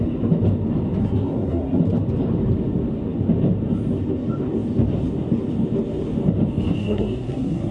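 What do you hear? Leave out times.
Running noise of a JR Kyushu 787-series electric express train, heard from inside a passenger car: a steady rumble of the wheels on the rails at speed.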